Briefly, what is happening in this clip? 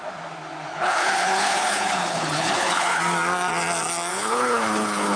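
Rally car passing at speed on a tarmac stage.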